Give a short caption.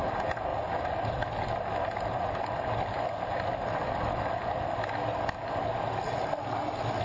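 Mountain bike rolling on asphalt in a group of riders, heard up close: a steady rush of tyre and wind noise with frequent small knocks and rattles.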